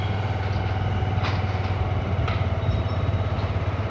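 Motorcycle engine running steadily while riding along at an even speed, heard from on the bike.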